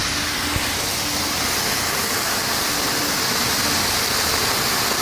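Thinly sliced rib-eye steak and onions sizzling steadily on a hot plancha (flat-top griddle), a high, even hiss of frying.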